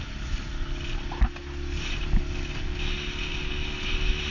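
Small inflatable boat running over choppy sea: a steady low engine drone with wind and water rush, and a sharp slap about one and a half seconds in as the hull hits a wave, with a smaller one about a second later.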